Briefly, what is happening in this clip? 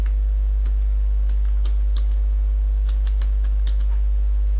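Computer keyboard typing: irregular key clicks, with short pauses between bursts, over a steady low hum.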